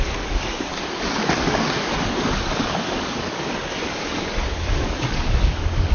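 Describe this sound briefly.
Sea surging and washing over rocks at the shoreline.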